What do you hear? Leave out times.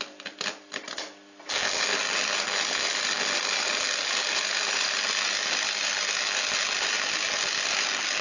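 Gasless wire-feed (MIG) welding arc running 0.9 mm flux-cored wire on steel plate: a few short bursts as the arc strikes.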